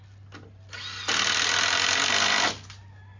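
Power drill running in one burst of about a second and a half into the wooden stud framing. It builds up about half a second in, runs steadily, then stops sharply.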